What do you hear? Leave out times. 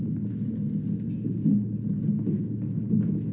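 A low, steady rumble of room ambience under scattered footsteps and shuffling as a group of people file out of a room.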